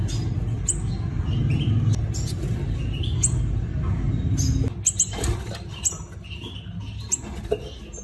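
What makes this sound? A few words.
finch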